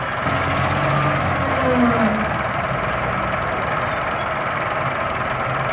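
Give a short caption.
Caterpillar 966F wheel loader's six-cylinder diesel engine working hard, revving up and dropping back several times as it scoops and lifts sand, with the farm tractor's diesel idling alongside.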